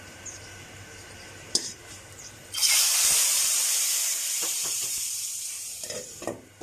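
A tadka of hot oil with fried garlic, green chillies and curry leaves poured into a pot of cooked chana dal: faint frying at first, then a sudden loud sizzling hiss about two and a half seconds in that slowly dies away.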